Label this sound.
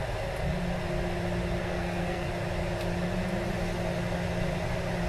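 machine hum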